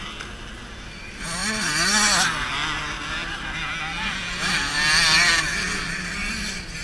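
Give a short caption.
Small two-stroke youth motocross bikes racing past, their high-pitched buzzing engines revving up and dropping back with each shift and landing, growing louder and fading as several bikes pass.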